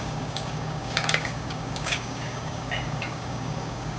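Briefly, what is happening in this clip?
Packets of potassium sorbate and sulfite being opened and poured into a carboy of wine: scattered light clicks and rustles in two clusters, over a steady low background hum.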